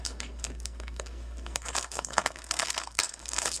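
Foil blind bag crinkling as it is handled and torn open: a rapid run of crackles that gets denser and louder about halfway through.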